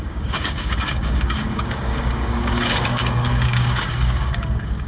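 Takeout bag rustling and crackling as it is rummaged through, with one sharp click a little past the middle, over a steady low rumble in the car cabin.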